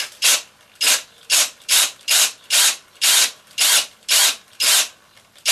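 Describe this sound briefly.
A cordless drill with a long auger bit boring into a solid wooden guitar body.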